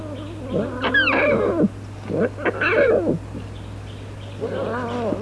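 Lion cubs calling: about four short, wavering calls that rise and fall in pitch, one after another, over a faint steady hum.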